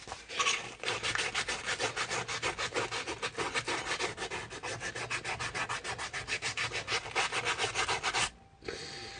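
Hand sanding of a steel knife blade made from a bike tool: quick, even back-and-forth scraping strokes, several a second, that stop about eight and a half seconds in. The blade is being brought to a matte finish.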